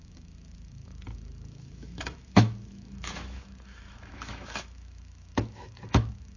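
Knocks and clicks of Plaubel Makina 67 camera body parts being handled and set down on a workbench mat, about half a dozen in all. The loudest is a sharp knock about two and a half seconds in, followed by a brief scraping.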